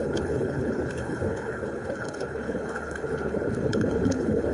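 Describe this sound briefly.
A scuba diver's exhaled bubbles heard underwater.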